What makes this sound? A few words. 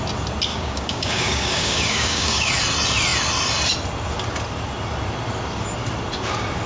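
aerosol spray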